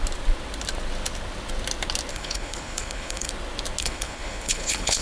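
Protective plastic film being peeled off an acrylic sheet smeared with wax crayon, giving faint, scattered crackles and ticks as it lifts away.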